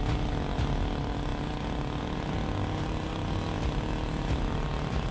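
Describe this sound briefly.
Champion two-stroke petrol chainsaw running at a steady speed.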